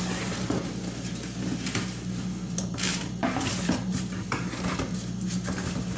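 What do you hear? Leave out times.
Unboxing: a cardboard box and its flaps handled, plastic wrapping crinkling and rustling, and packing paper and polystyrene shifted, with many sharp knocks and clicks. A steady low hum runs underneath.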